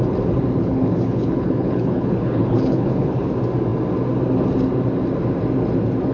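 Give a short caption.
Car driving along a road: steady engine hum and tyre rumble, heard from inside the moving car.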